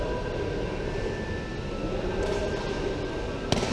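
Steady low rumble of ambient noise in a large indoor sports hall, with one sharp impact near the end: a takraw ball being kicked.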